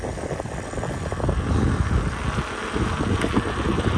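Wind buffeting the microphone of a moving bicycle ride, a steady rushing rumble that swells and dips irregularly.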